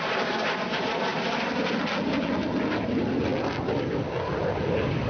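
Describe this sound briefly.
Loud, steady rushing noise of an F-16 Fighting Falcon's jet engine as the fighter pulls a hard high-G turn overhead.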